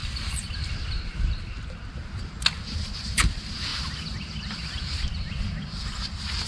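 Low, steady outdoor rumble of wind and water on an open bass boat, with two sharp clicks about two and a half seconds in, under a second apart.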